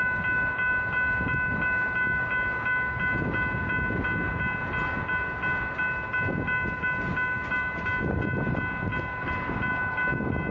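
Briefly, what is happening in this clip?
Freight train of tank cars and covered hoppers rolling past close by, its wheels rumbling and clattering over the rails in uneven surges. A steady high-pitched ringing tone sits over the rumble.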